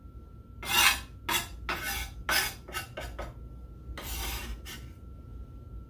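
A chef's knife blade scraping across a wooden cutting board, gathering chopped cilantro, in a series of about seven short rasping strokes.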